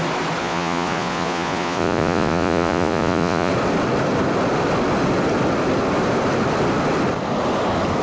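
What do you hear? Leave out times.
Water rushing and splashing into concrete trout-farm raceways.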